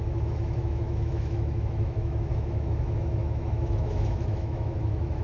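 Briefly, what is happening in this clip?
Steady engine drone and road rumble heard from inside a truck cab cruising at highway speed. It is a low, unchanging rumble with a constant hum above it.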